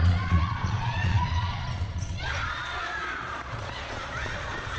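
Basketball bouncing and players' feet on a wooden sports-hall floor during a game, echoing in the large hall, with short high squeaky glides mixed in.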